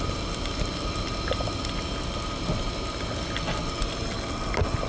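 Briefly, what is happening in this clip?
A lidded pot of salted seawater heating on a propane galley stove, with a steady low hum and scattered knocks and clanks.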